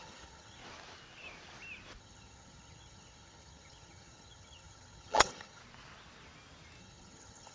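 A single sharp crack of a golf driver striking the ball off the tee, about five seconds in, over faint outdoor background.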